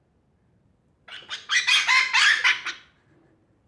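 African grey parrot giving a loud burst of rapid short calls, about ten in quick succession, starting a little over a second in and lasting under two seconds.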